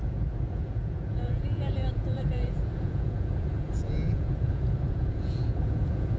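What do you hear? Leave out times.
Steady low road and engine rumble heard from inside a moving car.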